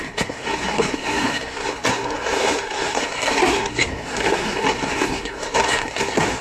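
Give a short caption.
Plastic bags of dry dog food crinkling as they are handled and lifted out of a cardboard box.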